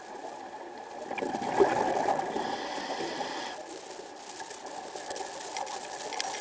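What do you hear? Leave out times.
Scuba diver breathing through a regulator underwater.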